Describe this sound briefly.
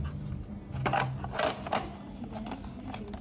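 Hard clacks and knocks as a car stereo head unit's metal casing is handled against its plastic dash mounting frame.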